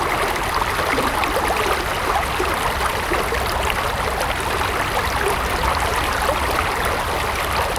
溪頭, 台東縣太麻里溪 - stream
stream, Beside the river
Zoom H2n MS+XY